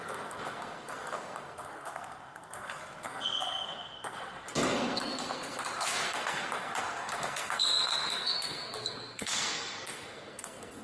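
Table tennis rally: the celluloid ball clicking sharply back and forth off rubber paddles and the table. A few brief high-pitched squeaks come from shoes on the hall floor, around the middle and again about two-thirds of the way in.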